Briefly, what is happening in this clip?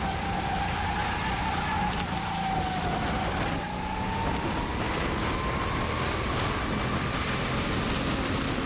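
Go-kart engine heard onboard, its pitch rising as it revs out along the straights and dropping off into the corners several times. It runs over a constant rush of wind and tyre noise.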